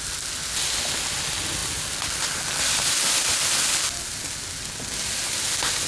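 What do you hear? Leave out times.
Cooking at a wood-fired stove.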